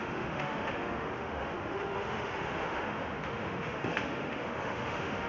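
Ice hockey in play: a steady scraping hiss of skates on the ice and rink noise, with a few sharp clacks of sticks on the puck, the loudest a little after halfway.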